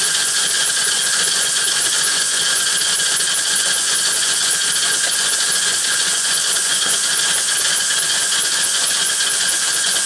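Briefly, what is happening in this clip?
Home-built 3/4-inch-scale Heisler geared locomotive running on compressed air instead of steam: a steady hiss of air exhausting from its cylinders along with the sound of its running gear. It is being run in to check its timing and lubrication.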